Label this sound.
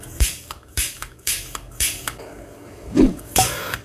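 lighter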